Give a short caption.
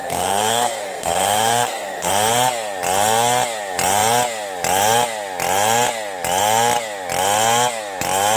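Two-stroke chainsaw ripping a coconut trunk lengthwise.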